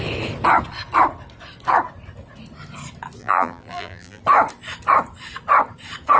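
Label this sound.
dog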